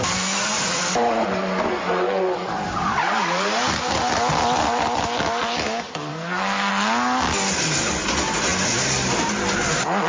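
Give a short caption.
Highly modified four-wheel-drive Ford Fiesta rally car drifting: the engine revs hard up and down over and over while the tyres squeal and skid.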